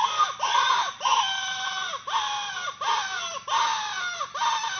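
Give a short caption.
Closed-reed rabbit distress hand call blown hard by mouth.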